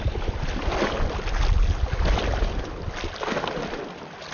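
Wind buffeting a GoPro's microphone, a low rumble that swells and dips, with a few soft knocks and rustles from the jig being handled.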